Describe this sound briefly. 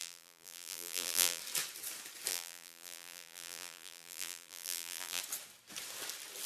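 Wrapping paper being torn and crumpled by hand as a wrapped present is opened, in irregular rips and rustles.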